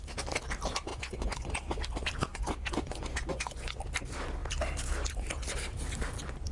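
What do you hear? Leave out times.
Wet chewing and mouth smacking on a mouthful of rice and curry, mixed with squelches from fingers working rice and gravy on a banana leaf; a dense, unbroken run of small clicks and crackles.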